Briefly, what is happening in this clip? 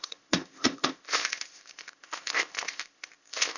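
Plastic sweet wrappers crinkling and tearing in many short, irregular bursts as packaging is handled and opened.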